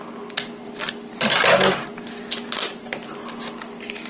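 Scissors snipping open a trading-card booster pack: a run of sharp clicks and plastic crinkling, with a louder crinkly burst about one and a half seconds in and a sharp snip near the three-second mark.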